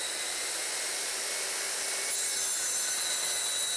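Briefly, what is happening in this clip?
Circular saw running and cutting through a small block of wood as it is pushed along an aluminium guide rail, with a steady high whine.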